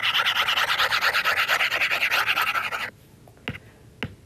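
Stylus tip scrubbing back and forth across a tablet's glass screen with a fast, even rhythm for about three seconds while erasing handwriting, then two sharp taps of the stylus on the glass.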